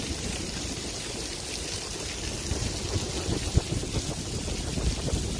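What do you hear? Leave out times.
Heavy rain falling steadily, with runoff pouring and dripping off a roof edge.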